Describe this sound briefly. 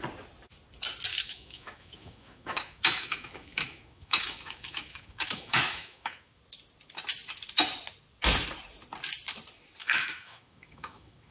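Ratchet and spark plug socket working the spark plugs out of a Mercury V6 two-stroke outboard: scattered ratchet clicks and short runs of metallic clinking.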